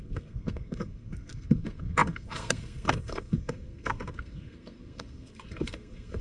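Small waves slapping against a bass boat's hull over a steady low rumble, with scattered sharp clicks and knocks from handling the rod and reel on the deck.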